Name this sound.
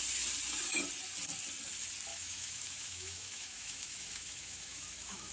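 frying food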